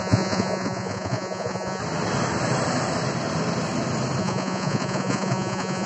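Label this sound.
aircraft engine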